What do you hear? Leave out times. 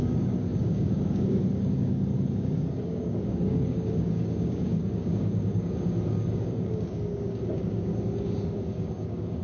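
City bus engine and road noise heard from inside the passenger cabin while the bus is under way.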